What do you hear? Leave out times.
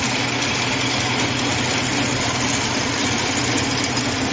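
Needle loom weaving narrow tape, running steadily with a fast, even mechanical clatter over a constant motor hum.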